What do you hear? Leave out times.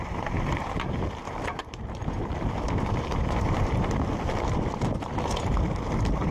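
Trek Slash 8 mountain bike rolling down rocky singletrack: tyres running over loose stones with frequent short knocks and rattles, under heavy wind noise on the microphone.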